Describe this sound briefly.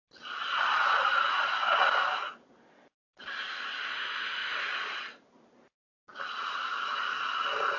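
A man's deep, open-mouthed breaths in a postural breathing exercise.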